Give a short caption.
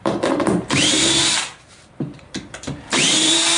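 Cordless drill/driver backing screws out of a wooden crate lid.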